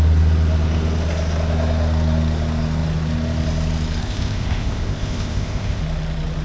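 Motor vehicle engine running at steady low revs, a low even hum that eases off slightly in loudness.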